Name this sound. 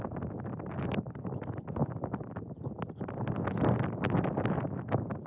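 wind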